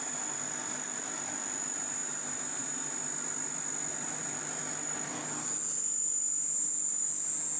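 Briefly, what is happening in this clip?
Electric cashew-paste grinding machine running steadily under load as ground cashew paste pours out.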